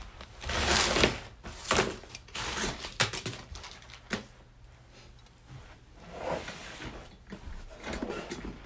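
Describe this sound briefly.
Scattered knocks, thumps and rustling from things being handled in a small room, irregular and unpitched.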